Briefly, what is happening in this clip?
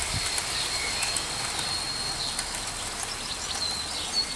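Hornby OO-gauge model train running along garden track.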